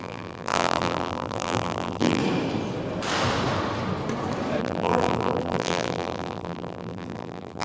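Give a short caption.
Badminton play in a large echoing sports hall: a series of sharp racket hits on the shuttlecock and thuds on the court, with players' voices between them.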